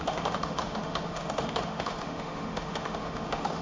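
Typing on a computer keyboard: quick runs of key clicks, with a short pause a little past halfway, over the faint steady hum of a fan.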